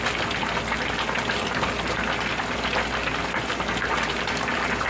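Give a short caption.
Big stainless-steel stockpots of pork-backbone soup with dried radish greens (siraegi ppyeo-haejangguk) boiling on the stove: a steady bubbling with many small pops.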